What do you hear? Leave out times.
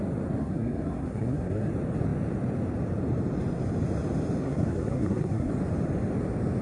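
Steady low rumbling noise of wind on the microphone mixed with ocean surf, with no separate events standing out.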